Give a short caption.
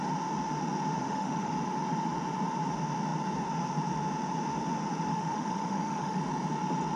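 Hand-held propane torch burning steadily while heating a copper pipe fitting for soldering: a constant hiss with a steady tone over it.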